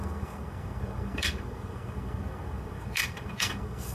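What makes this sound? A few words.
plastic wrapper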